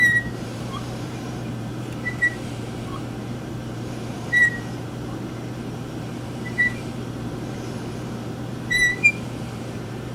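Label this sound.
hand drill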